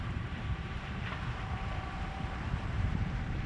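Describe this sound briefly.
Wind buffeting the microphone and water rushing along the hulls of a catamaran motorsailing under engines and jib, with a steady low drone from its engines underneath.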